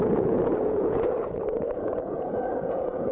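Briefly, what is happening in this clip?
Water rushing through an enclosed water slide tube as a rider slides down it, heard through a waterproof camera housing.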